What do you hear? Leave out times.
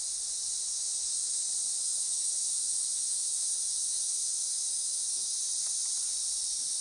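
Steady, high-pitched chorus of insects buzzing continuously in tropical bush.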